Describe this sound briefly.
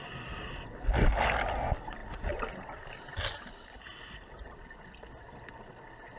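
Scuba regulator breathing heard underwater through a camera housing.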